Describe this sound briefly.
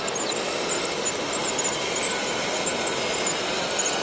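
Small electric motors and hydraulic pump of a 1/14-scale RC track loader and excavator whining as they work.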